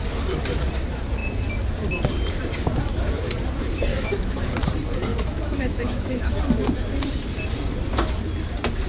Berlin, Friedrichstr., bookstore - christmas ambience
22.12.2008 15:40, christmas again, which presents other than books? crowded bookstore as usual.
Berlin, Germany